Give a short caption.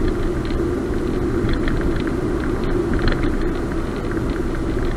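Steady low road and tyre noise inside a moving car's cabin, with a few faint ticks.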